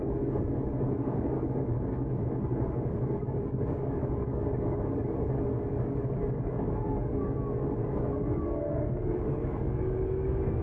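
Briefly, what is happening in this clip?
Tokyu 9000 series electric train with an early Hitachi GTO-VVVF drive, running and heard from inside the car.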